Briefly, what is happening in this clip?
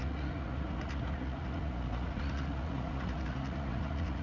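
Steady low rumble of road traffic and moving vehicles.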